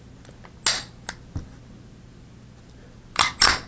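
Sharp metallic clicks from the unloaded Canik TP9 SA pistol's mechanism as it is handled: one about a second in, a couple of faint ticks after it, then two clicks in quick succession near the end.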